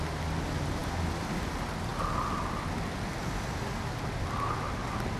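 Rain falling steadily, an even patter with no other clear event.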